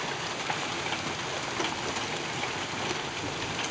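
Heavy rain mixed with hail pouring down steadily, dotted with scattered sharp ticks of hailstones striking.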